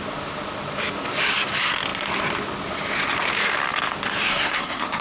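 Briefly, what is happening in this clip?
Hands handling a tablet, sliding and rubbing over its plastic case as it is turned over.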